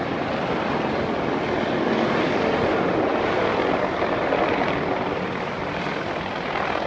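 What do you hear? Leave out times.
A steady, loud engine drone.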